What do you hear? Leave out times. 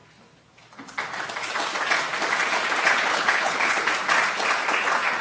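Audience applauding.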